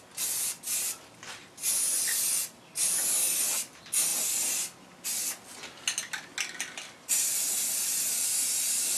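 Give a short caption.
Aerosol spray paint can hissing in many short bursts with brief gaps between them.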